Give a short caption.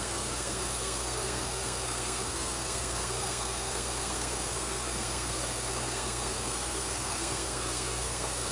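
Steady hiss and low hum of fish-room aeration: an air pump feeding air stones that bubble in a large fish vat.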